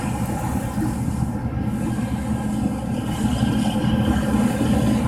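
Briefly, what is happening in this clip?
Heavy diesel engines of a Caterpillar D11 bulldozer and a wheel tractor scraper working under load as the dozer push-loads the scraper.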